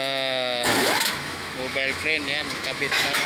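A voice singing long "ah" notes over the steady hum of a construction hoist elevator in motion, with a loud burst of noise about half a second in.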